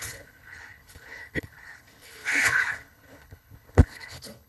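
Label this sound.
crow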